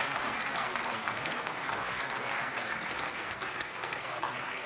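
Audience applauding steadily, a dense, continuous clapping from a full hall.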